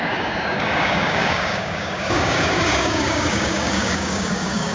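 Jet airliner engines on approach to land, a loud steady roar with a faint high whine. The sound shifts a little over two seconds in as a second airliner passes.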